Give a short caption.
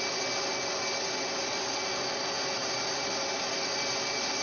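Steady cockpit noise of a taxiing F/A-18 Hornet: an even rushing hiss of the jet engines and cockpit air, with thin steady high whines.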